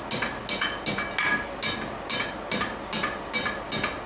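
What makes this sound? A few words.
hammer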